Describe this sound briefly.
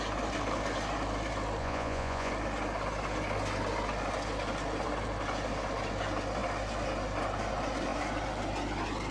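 IMT 577 tractor's diesel engine running under load while it drives a Maschio rotary power harrow through ploughed soil.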